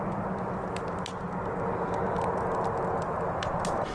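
Campfire crackling: a steady low rush with a few sharp pops. The background changes abruptly near the end.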